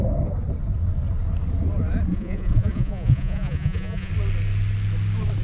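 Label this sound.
wind noise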